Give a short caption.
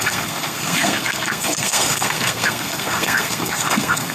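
White domestic ducks quacking quietly now and then as they paddle.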